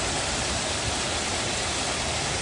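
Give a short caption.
Rushing water of a mountain stream pouring out beneath traditional stone water mills (ghatta).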